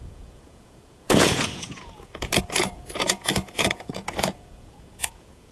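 Bolt-action rifle fired once, about a second in: a sharp shot with a short echo. The bolt is then worked: a quick run of metallic clicks and clacks as it is lifted, drawn back to eject the spent case and run home, with one last click near the end.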